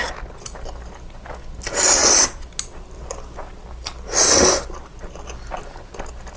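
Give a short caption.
Close-miked eating of spicy stir-fried noodles and fried sweet and sour pork: steady chewing with small clicks of chopsticks on a wooden bowl, broken by five louder slurps of noodles.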